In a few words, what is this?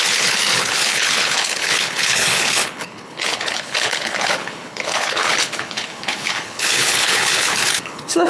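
puzzle pieces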